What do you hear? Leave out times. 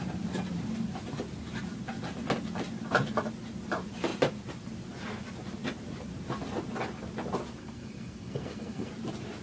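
Rummaging through belongings: scattered light knocks, clicks and rustling at an irregular pace, with a few sharper knocks now and then.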